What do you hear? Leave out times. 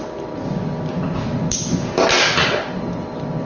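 VEX IQ plastic pieces being snapped together by hand.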